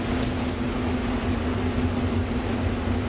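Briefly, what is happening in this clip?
Optare Solo M950 bus heard from inside while driving: its Cummins ISBe diesel engine and road rumble run steadily.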